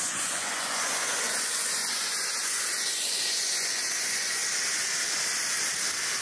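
Small jet engine of about 50 pounds of thrust running at high power while it drives a wooden dolly. It makes a steady, loud rushing noise with a thin high whine that climbs slightly about a second in.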